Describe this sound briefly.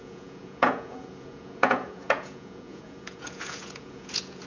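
Hand-handling sounds at a wooden table.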